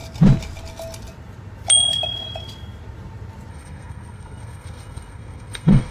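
A single bright bell-like ding about two seconds in, ringing out for about a second, between two short dull thumps.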